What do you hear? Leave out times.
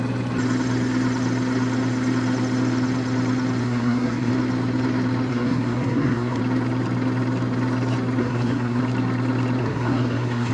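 Old metal lathe running with a steady motor hum while a high-speed steel tool takes a roughing cut on a bearing-bronze bar.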